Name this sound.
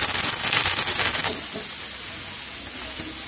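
frying batter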